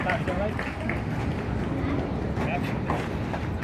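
Indistinct background chatter of voices, with a few scattered clicks and knocks.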